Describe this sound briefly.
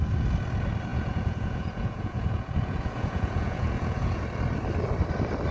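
Mahindra Arjun Novo tractor's diesel engine working under full load with an 8-foot Maschio rotavator tilling deep in a flooded paddy field.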